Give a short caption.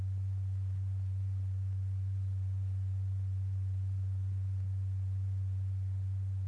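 A steady, low pure tone, unchanging in pitch and loudness, with faint overtones above it: the fixed-frequency test tone that sets a stretched paper diaphragm strewn with lycopodium powder vibrating.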